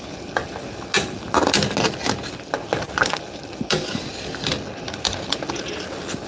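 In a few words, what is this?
tongs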